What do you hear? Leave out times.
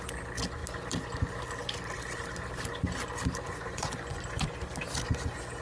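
Slime being stretched, poked and squeezed by hand, giving many small irregular clicks, over a faint steady hum.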